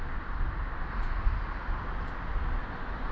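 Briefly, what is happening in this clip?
Steady outdoor city background noise: a constant hiss over a low, uneven rumble.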